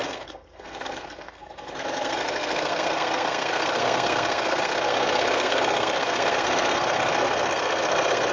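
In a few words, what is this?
sewing machine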